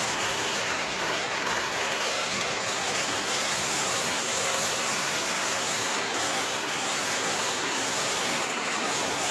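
Jet boat under way at speed: a loud, steady rush of noise in which engine, water and wind blend, with no distinct engine note.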